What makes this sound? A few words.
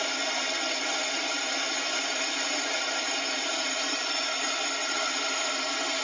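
heat gun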